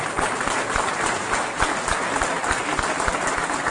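Audience applauding, many hands clapping at an even, steady level.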